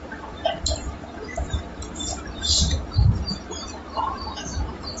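Close-up eating sounds: fingers working rice on a tray, quiet chewing, and a few slurping sips from a small steel bowl, with soft wet clicks between them.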